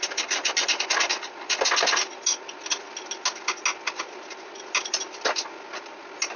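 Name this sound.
ratchet wrench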